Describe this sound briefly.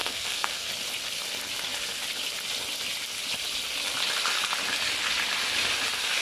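Whole small fish shallow-frying in hot oil in a metal wok.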